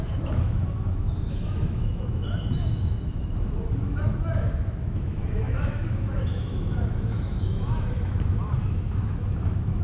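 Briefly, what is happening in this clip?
Indoor volleyball play in a large echoing hall: frequent sharp ball hits and bounces, short high squeaks, and indistinct players' voices over a steady low rumble.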